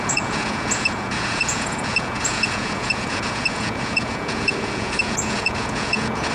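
Ghost-hunting device sounding short high-pitched beeps, evenly about twice a second, over a steady faint hiss and a faint high tone.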